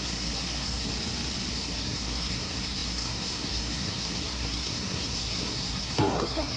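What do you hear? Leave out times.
Hyundai 215 excavator's diesel engine running steadily, with short bursts of knocking and clanking several times.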